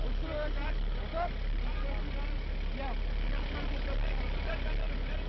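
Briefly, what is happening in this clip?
Heavy vehicle engine running with a steady, loud low drone, with indistinct voices over it.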